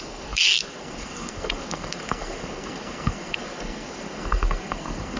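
Click-and-pawl fly reel buzzing twice in quick succession as line is pulled off it by hand, each pull a short rasping ratchet burst, followed by faint handling clicks.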